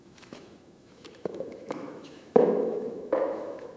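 Four sharp knocks, each ringing on briefly as it fades in a large hall, with the loudest a little past halfway. They come from plastic training cones being handled and set out on the floor.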